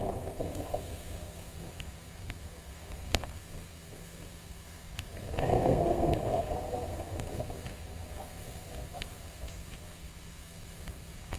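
Underwater sound heard through a camera housing: a scuba diver's exhaled bubbles bubbling out of the regulator twice, near the start and again about five seconds in, each lasting a second or two. Between them there is a steady hiss with a few sharp clicks.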